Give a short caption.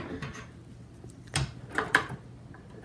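Irregular sharp plastic clicks and knocks as RAM sticks are pressed into a desktop motherboard's memory slots and the retaining clips snap shut.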